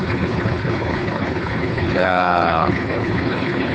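A utility boom truck's engine idling steadily.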